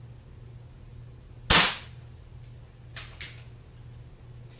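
Mondial RO71 .177 spring-piston air pistol firing once, a single sharp crack a little under two seconds in, followed about a second and a half later by two light clicks.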